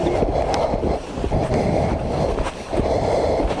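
Ski-Doo snowmobile running along a packed snow trail: engine and track rumble with scattered knocks, mixed with wind buffeting the helmet-mounted microphone.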